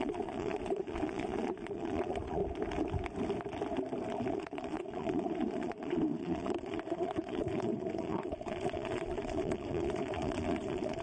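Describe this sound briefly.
Underwater water noise picked up by an action camera beneath the surface.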